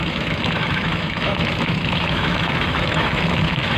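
Motorcycle engine running steadily at low speed over a rough dirt track, with scattered small clicks and rattles.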